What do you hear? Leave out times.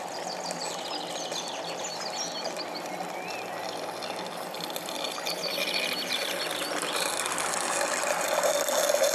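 Model live-steam cabin launch running on the water, its small steam engine and exhaust audible over steady outdoor background noise.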